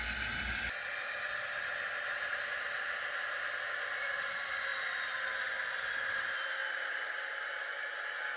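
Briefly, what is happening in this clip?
Small electric motor of a model diesel locomotive whining as it creeps along the track over a faint hiss.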